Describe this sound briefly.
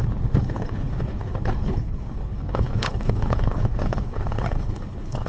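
Scooter engine running steadily while riding over a rough gravel and dirt track, with scattered knocks and crunches from the bumpy surface.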